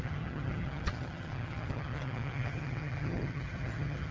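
Jeep engine running at steady, low revs, heard from on board while driving over rough jungle ground, with a hiss of wind or road noise and a few faint knocks.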